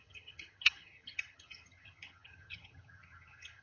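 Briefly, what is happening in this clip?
Young cat crunching dry kibble: an irregular scatter of small crisp clicks.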